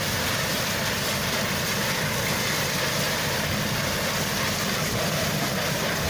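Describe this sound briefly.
Tractor engine running steadily under load, driving a PTO- and hydraulic-driven sugarcane cutting machine as it cuts and gathers standing cane.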